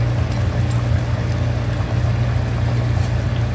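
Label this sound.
spoon and pot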